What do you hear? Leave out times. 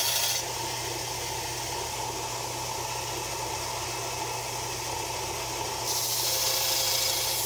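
A small vertical belt sander running while a metal base plate is ground against its narrow belt, giving a steady grinding hiss.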